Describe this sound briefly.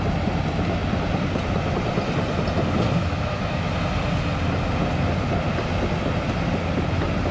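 JCB 215LC crawler excavator's diesel engine running steadily while the boom, arm and bucket are worked by its hydraulics.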